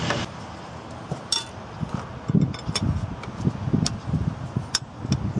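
A wrench clinking and knocking against the exposed rocker arms and valve train of a Caterpillar 3126 diesel engine, in irregular metal clicks and dull knocks. A steady rush of noise cuts off about half a second in.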